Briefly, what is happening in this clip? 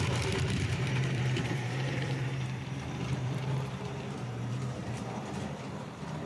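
HO-scale model train running on the layout.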